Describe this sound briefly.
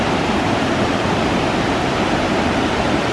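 Waterfall rushing steadily and loudly, whitewater pouring over dark rock ledges in an even, unbroken wash of noise.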